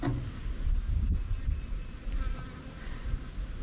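An insect buzzing close by, with a few faint clicks from small metal parts as a retaining clip is worked off a starter solenoid.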